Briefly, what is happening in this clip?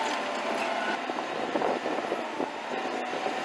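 Diesel engine of a 1994 Hyundai Robex 200 LC excavator running under hydraulic load while the boom is raised and the arm is stretched out, with a wavering steady whine over the engine noise.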